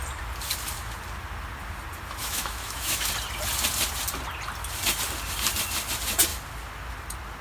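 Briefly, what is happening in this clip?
A black vulture bathing in a shallow plastic kiddie pool: irregular splashes and drips of water as it dips and moves in the water.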